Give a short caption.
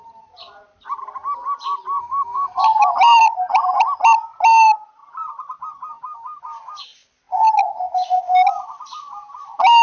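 Zebra dove (Thai 'Bangkok' perkutut line) cooing: rippling, trilled coo phrases repeated again and again.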